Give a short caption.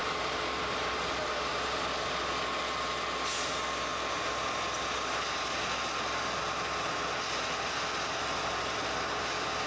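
Plasser & Theurer 08-16 compact tamping machine's diesel engine running steadily, with a constant whine and several short hisses of air.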